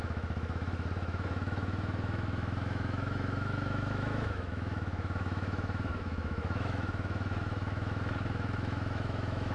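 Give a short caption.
Motorcycle engine running steadily while riding, its note dropping and picking up again a few times.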